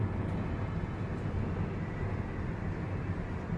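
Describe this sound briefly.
Steady rushing noise of a bottled-water filling station running, with water flowing from its stainless-steel nozzles into large plastic bottles.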